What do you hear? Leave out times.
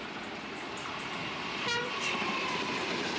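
Pakistan Railways express passenger train running through the station without stopping, led by a ZCU-20 diesel-electric locomotive: a steady rumble of the engine and of coach wheels on the rails.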